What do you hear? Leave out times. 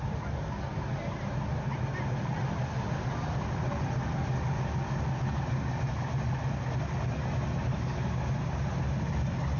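Engines of custom hot rods and lowered classic pickups running at low speed as the vehicles drive slowly past one after another, a steady low engine note throughout.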